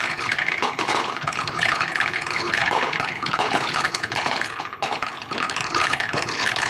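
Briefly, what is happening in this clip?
Small plastic balls clattering and clicking against Lego bricks as a Lego Great Ball Contraption ferris wheel carries and drops them.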